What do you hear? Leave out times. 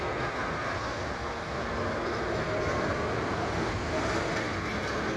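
Funfair ambience: a steady mechanical rumble and din from the rides running, with no single event standing out.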